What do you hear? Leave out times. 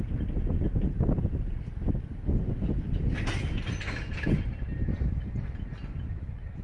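CSX freight train of tank cars rolling past: a steady low rumble with the clicking and clanking of cars and wheels.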